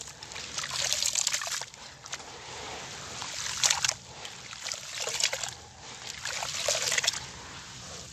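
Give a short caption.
Gritty clumps of dried mud crumbled by hand and trickling into a basin of water, with sloshing and splashing as the hands squeeze wet lumps.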